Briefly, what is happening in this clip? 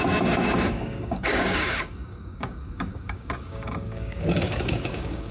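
Cordless drill/driver running in two bursts.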